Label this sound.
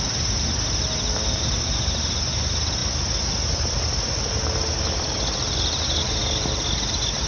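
insects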